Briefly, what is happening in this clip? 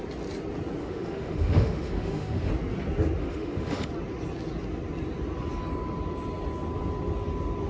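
A train running, heard as the steady rumble and rattle of a rail ride, with a few knocks.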